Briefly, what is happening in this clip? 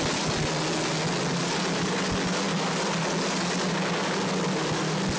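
Motorcycle engines running loud and steady as riders circle the vertical wooden wall of a Wall of Death drum.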